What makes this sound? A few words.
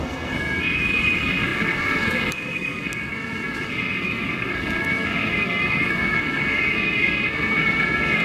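siren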